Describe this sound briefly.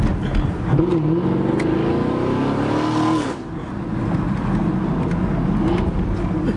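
Chevrolet Camaro SS's 6.2-litre V8 heard from inside the cabin, driven hard.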